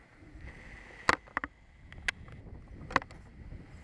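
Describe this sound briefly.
Uneven low rumble of wind on the microphone, with a few sharp clicks of handling.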